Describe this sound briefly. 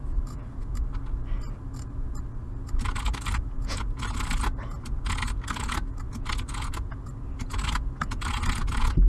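Computer keyboard typing in quick runs of keystrokes.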